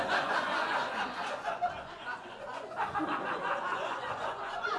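Audience in a comedy club laughing at a roast punchline, loudest in the first two seconds, swelling again about three seconds in, then dying down.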